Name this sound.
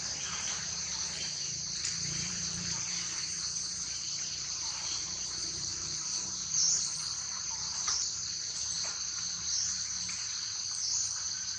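insects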